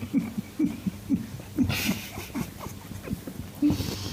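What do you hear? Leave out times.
Pets snuffling and wheezing close to the microphone.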